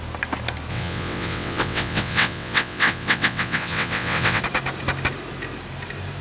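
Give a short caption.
Scattered sharp clicks and knocks over a low steady hum.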